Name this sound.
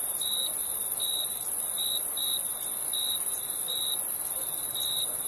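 cricket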